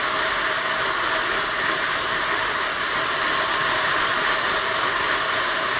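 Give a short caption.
Piaggio Beverly 500 scooter riding at road speed: a steady rush of wind and road noise over the on-board camera.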